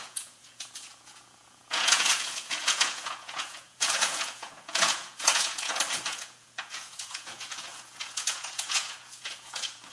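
A USPS shipping mailer being handled and folded, rustling and crinkling in loud bursts from about two seconds in, then lighter scattered crackles.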